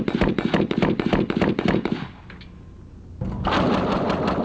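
7.62 mm HK21E machine gun firing a sustained automatic burst of rapid, even shots that stops about two seconds in. After a short lull, a loud stretch of dense noise fills the last second or so.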